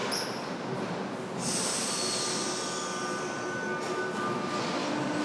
Piccadilly Train Station
Recording of a Tram inside Picadilly Train Station